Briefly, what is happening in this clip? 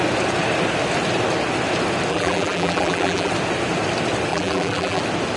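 Heavy rain falling steadily, a dense even hiss of many drops with no thunder.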